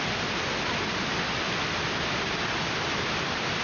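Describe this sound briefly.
Rushing water of river falls and rapids: a steady, even hiss like white noise.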